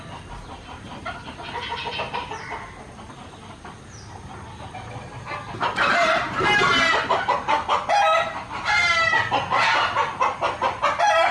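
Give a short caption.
Chickens calling.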